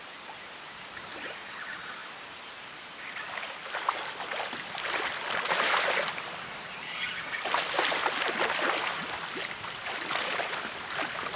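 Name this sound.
fish splash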